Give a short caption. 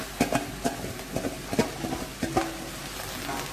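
Wet ponnanganni greens sizzling in hot oil in a stainless steel pan on a gas stove, the water left on the washed leaves hissing as it fries.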